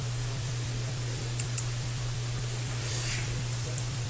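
Two quick computer mouse clicks about one and a half seconds in, over a steady low hum. A brief soft rustle comes about three seconds in.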